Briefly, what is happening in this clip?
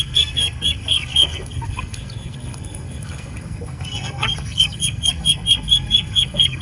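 Muscovy ducklings peeping.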